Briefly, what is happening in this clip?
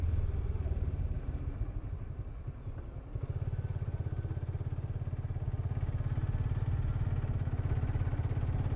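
Suzuki Gixxer 155's single-cylinder four-stroke engine and exhaust running steadily at low road speed, heard from the rider's seat with road and wind noise.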